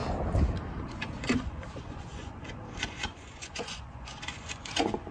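Bench chisel pushed by hand, paring wood out of a small pocket in a wooden window sash, giving scattered short scrapes and clicks of the steel edge on the wood, the sharpest about a second in. The chisel is not as sharp as it could be.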